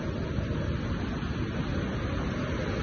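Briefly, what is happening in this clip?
Muddy floodwater of a river in spate rushing through rocky rapids: a steady, full rush of churning water.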